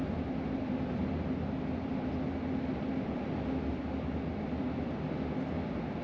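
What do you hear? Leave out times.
Car driving along a road: steady tyre and engine noise with a low, steady hum.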